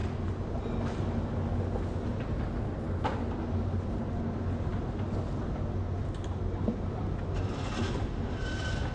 People Builing up the week market - Market
Building up the Weekly Market